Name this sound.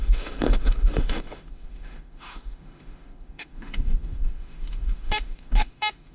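metal detector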